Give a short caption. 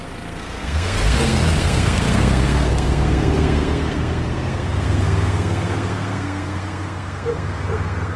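A car engine idling.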